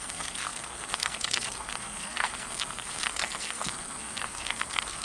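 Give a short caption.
Irregular faint ticking and scratching of blue death feigning beetles' feet on sand and on the camera, over a steady high-pitched whine.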